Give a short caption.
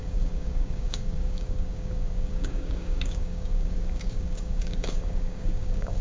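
Hands handling rhinestone mesh ribbon and its paper backing while wrapping a small bottle cap.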